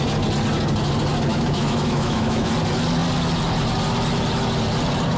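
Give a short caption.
McLaren Can-Am race car's V8 engine running loud and steady at idle.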